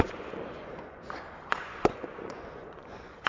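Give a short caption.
Ice hockey shooting practice.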